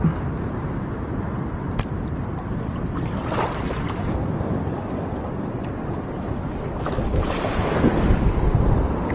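Steady wind noise on the microphone over shallow lapping water, with a short splash about three seconds in and louder splashing for a couple of seconds near the end as water is churned at the angler's hand.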